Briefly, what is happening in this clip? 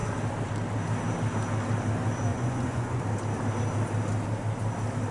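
Steady outdoor city noise: a continuous low hum over a rush of traffic-like noise.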